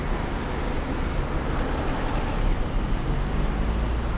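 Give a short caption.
Road traffic noise.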